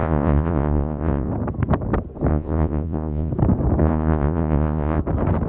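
Wind buffeting the microphone: a loud, gusty rumble with irregular crackling pops.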